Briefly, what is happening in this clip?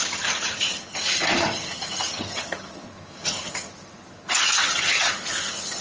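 Soft, irregular rustling and rubbing noises of hands handling a smartphone.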